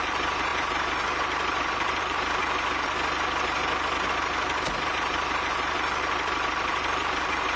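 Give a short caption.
A motor or engine running steadily, with an even hum and a constant low chugging pulse.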